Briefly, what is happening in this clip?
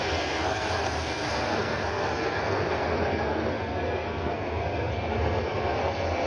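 SA136 diesel multiple unit running and moving past close by. Its engine and rolling noise make a loud, steady rumble.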